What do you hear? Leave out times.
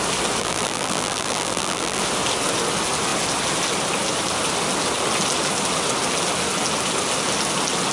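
Steady rain: an even hiss with scattered faint ticks of single drops, unchanging throughout.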